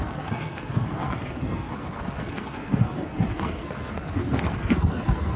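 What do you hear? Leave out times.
Dog sled moving along a packed-snow trail: a steady scraping hiss of the runners over snow, with wind on the microphone and a few knocks as the sled bumps.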